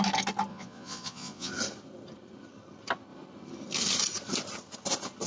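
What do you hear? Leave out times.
Irregular light clicks, taps and rustles of hands and tools working around a clutch slave cylinder's bleeder valve and hose.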